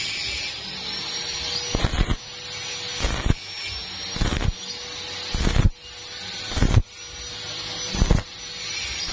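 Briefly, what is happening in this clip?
Stick welding arc crackling and hissing on thin steel tube.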